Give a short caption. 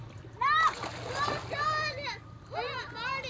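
Young girls squealing in high-pitched cries as they play and splash in lake water.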